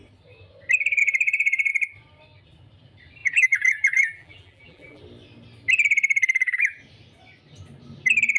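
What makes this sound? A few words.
bulbul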